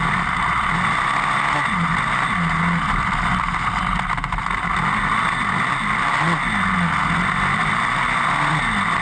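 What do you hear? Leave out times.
Yamaha WR 400 dirt bike's single-cylinder engine running hard, its pitch climbing and falling back again and again as it accelerates and eases off, heard close to the rear wheel over a steady rush of wind and tyre noise.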